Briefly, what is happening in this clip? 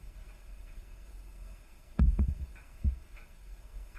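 Footsteps climbing concrete stairs, with small scuffing ticks from grit and gear throughout.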